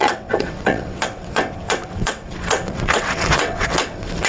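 Hammer blows on the threaded end of a CV axle, struck through the old castle nut, about three a second with a brief ring after each. They drive the axle's inner CV joint home into the transmission until it seats.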